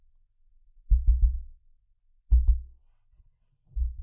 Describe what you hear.
Microphone foley - bumps, thumbs, touching cables, unplugging XLR, windscreen
Foley sounds. Neumann TLM 103 microphone being adjusted, its cables bumped, tapping on the windscreen, removing the windscreen, tapping on the microphone, tapping on the pop filter, putting windscreen on, turning microphone, the XLR cable being unplugged and then plugged back in.
Good sounds for stand up comedy, concert scenes, karaoke, general microphone maintenance.